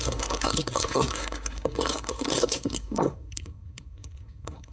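Handling noise from strands of large fireball baroque pearls and a plastic zip bag: a dense crinkle and rustle of clicks, with two sharper knocks, settling into a few faint ticks after about three and a half seconds.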